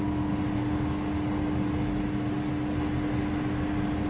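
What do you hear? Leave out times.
A steady background hum with one constant tone, like a fan or appliance running, with a few faint light clicks.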